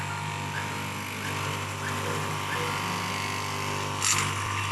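Electric straight-knife cloth cutting machine running with a steady hum as its upright reciprocating blade is guided through a stack of fabric layers. A brief burst of hiss about four seconds in.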